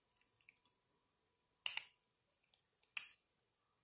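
Short sharp clicks of steel tweezers against the plastic movement spacer ring and case of an Orient 59940 watch as the spacer is pried out: a quick double click about two seconds in and another a little over three seconds in.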